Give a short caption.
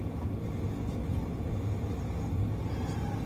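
Translucent plastic pet cone collar rustling and scraping on a rug as a cat pushes into it, with a few sharp light clicks over a steady low room hum.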